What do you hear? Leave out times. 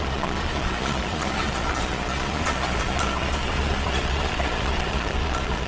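Diesel locomotive running sound: a steady low rumble with scattered clicks from the wheels on the track.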